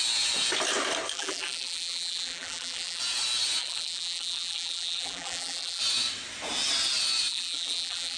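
Auto-feed riveting machine running with a steady high whirring hiss. About a second in there is a brief, loud cluster of knocks and rattling.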